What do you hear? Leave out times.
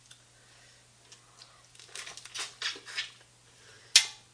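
Eating sounds of a person eating seafood from the boil with the fingers.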